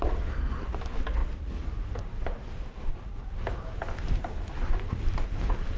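A whiteboard being wiped with a cloth duster: uneven rubbing and scraping strokes with scattered small taps, and a sharper knock about six seconds in.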